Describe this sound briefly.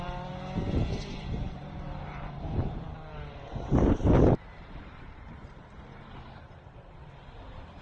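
Rally car engine revving hard as it passes.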